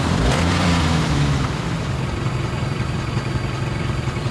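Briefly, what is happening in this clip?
Toyota Corolla Levin pulling in.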